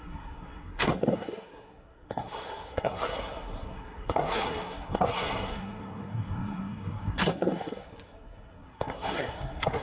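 AR-15 rifle firing two shots about six seconds apart, with several fainter bangs between and after them.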